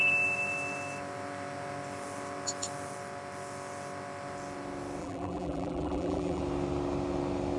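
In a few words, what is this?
bench grinder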